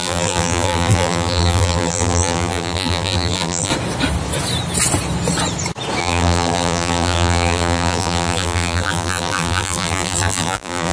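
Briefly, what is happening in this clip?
A dog panting, with scattered light ticks.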